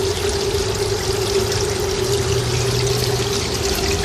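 Clear rainwater runoff spilling in a small fall over rocks and splashing into a pool: a steady rush of pouring water with a steady low hum beneath it. It cuts off suddenly near the end.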